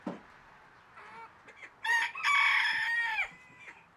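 A rooster crowing once, about two seconds in: a short first note, then a long held note that falls away at the end. Softer clucking from the flock comes before it.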